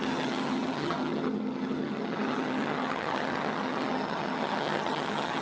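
Street traffic with car engines running steadily as a Lotus Evora and an SUV drive past.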